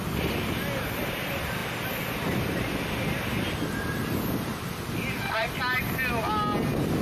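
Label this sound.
wind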